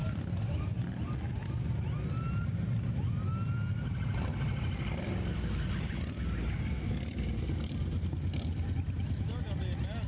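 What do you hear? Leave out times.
A steady procession of cruiser and touring motorcycles passes at low speed, their engines making a continuous deep rumble.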